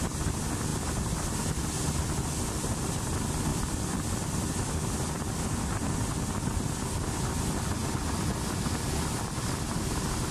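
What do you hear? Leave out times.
Motorboat engine running steadily while the boat is under way, with wind on the microphone.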